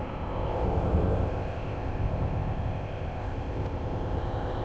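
Yamaha Sniper 155's single-cylinder engine running as the motorcycle rides along. Its note drops right at the start as the revs fall, then runs lower and steadier.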